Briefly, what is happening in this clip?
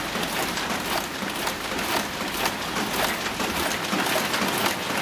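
Automatic component-insertion machines on a circuit-board assembly line running: a dense, steady rattle of rapid clicks, like rain.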